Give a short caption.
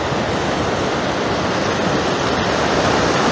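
Sea surf.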